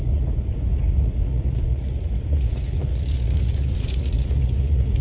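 Steady low rumble of a vehicle in motion, engine and road noise with no distinct events.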